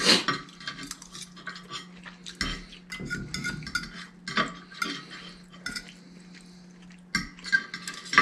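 Metal forks clinking and scraping on ceramic plates as noodles are twirled and lifted, in scattered sharp clicks with the loudest near the start and toward the end.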